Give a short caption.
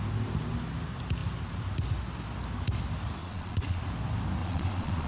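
Soccer ball being juggled with the feet: a sharp tap at each touch, about seven touches at uneven spacing.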